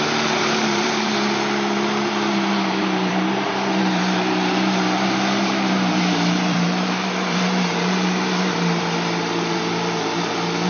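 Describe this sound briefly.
Turbocharged pulling-tractor engine at full throttle under heavy load while dragging a weight-transfer sled, running as one loud steady drone.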